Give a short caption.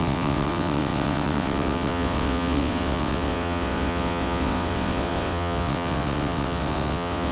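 Lamborghini Huracán's V10 idling steadily.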